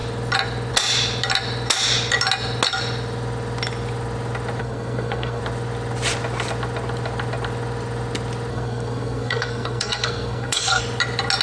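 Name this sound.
hammer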